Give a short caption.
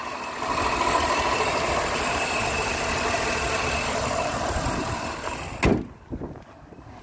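GMC Sierra pickup's engine idling, heard close up in the open engine bay as a steady mechanical whir.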